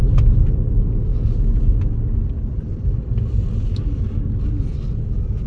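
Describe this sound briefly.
Low tyre and road rumble inside the cabin of a Tesla electric car driving itself on city streets and slowing down, with a few faint clicks.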